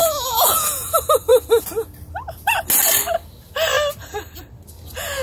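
A person's high-pitched voice: a long gliding exclamation, then a quick run of short laughing syllables, with a sharp breathy burst about three seconds in and a few more short calls after.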